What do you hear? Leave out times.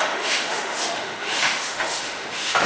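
Short knocks, clunks and rustles of things being moved and handled.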